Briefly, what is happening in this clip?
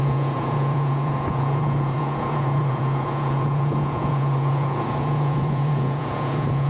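A passenger shuttle boat's engine runs steadily, with a pulsing low hum and a high whine.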